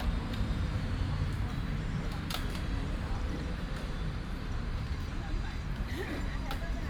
東山街, East Dist., Hsinchu City - playing chess
A lot of people playing chess, in the park, traffic sound, Binaural recordings, Sony PCM D100+ Soundman OKM II